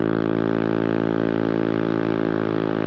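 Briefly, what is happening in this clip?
Honda Navi's 110 cc single-cylinder four-stroke engine, breathing through a Yoshimura exhaust with its silencer insert fitted, accelerating hard away.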